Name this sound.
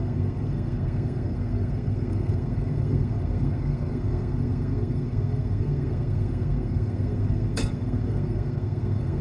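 machinery hum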